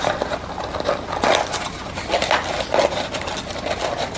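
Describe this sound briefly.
African grey parrot working at a paper-wrapped foraging box with its beak to get it open: irregular paper crinkling and small clicks, with a few sharper snaps now and then.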